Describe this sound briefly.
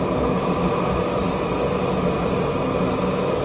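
Gas torch flame burning steadily as it heats an aluminum branding iron.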